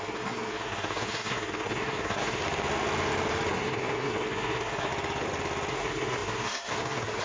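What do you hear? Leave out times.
The small engine of a Burro truck-mounted walkie forklift running steadily, its pitch rising and falling slightly a few times as the machine is worked.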